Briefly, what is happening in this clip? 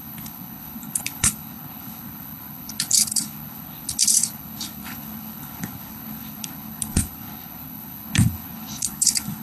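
Small plastic building bricks clicking as they are pressed and snapped together by hand, in irregular sharp clicks. A few short rustles come as pieces are handled.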